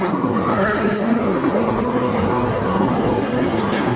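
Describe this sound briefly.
Lazer steel looping roller coaster's train running along its track: a steady rumble.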